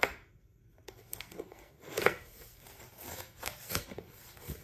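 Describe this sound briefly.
Cardboard shipping box being handled and opened: irregular scrapes, rubs and knocks of cardboard flaps and tabs being pulled and folded back.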